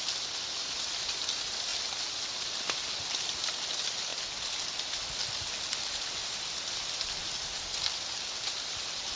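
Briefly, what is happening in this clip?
Dry autumn leaves rustling in the wind and pattering down onto a leaf-covered path.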